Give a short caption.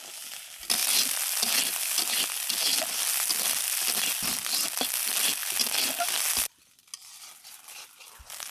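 Crumbly fish roe sizzling in oil in a kadai while a steel spatula stirs and scrapes it against the pan.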